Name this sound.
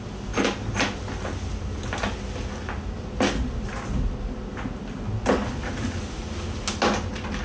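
test probes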